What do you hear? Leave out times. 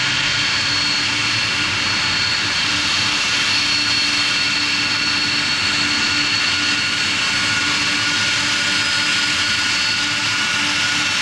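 Boeing 747-400 Pratt & Whitney PW4056 turbofans.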